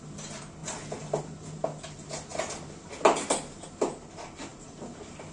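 Small, irregular clicks and taps of metal hand tools working the tiny parts of a lighter's gas refill valve, about a dozen ticks with the loudest near the middle.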